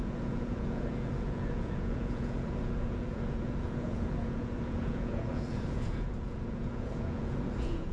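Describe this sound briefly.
Interior ride noise of an Irizar ie tram battery-electric bus cruising: steady road and running noise with a constant electric drive hum.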